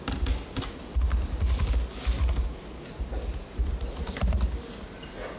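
Irregular typing and key clicks on a computer keyboard, with dull low thumps, the loudest about a second in and again near the end.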